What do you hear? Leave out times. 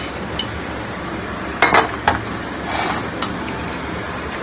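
Stainless steel kitchenware clinking as curry is ladled and plated: a steel ladle knocking against the pressure cooker and a steel plate. There are a few scattered clinks.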